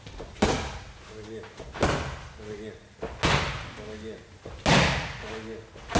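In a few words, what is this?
impact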